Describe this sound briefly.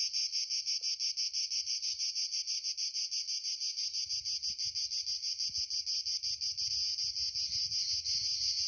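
Cicadas singing in a dense summer chorus.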